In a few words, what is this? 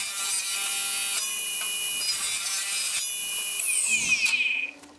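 power tool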